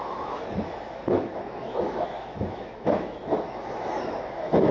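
1/8-scale RC buggies running on an indoor dirt track: steady rumble and clatter with three sharp knocks, echoing in a large hall.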